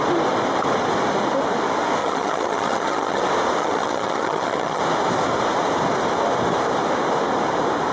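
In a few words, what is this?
background noise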